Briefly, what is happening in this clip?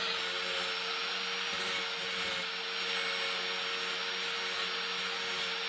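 Electric angle grinder running with a steady whine, its disc grinding against a piece of wood with a continuous rasp.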